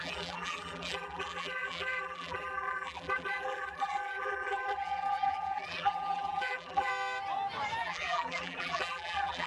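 Vehicle horns honking over and over in long and short blasts, several overlapping, with people cheering and shouting.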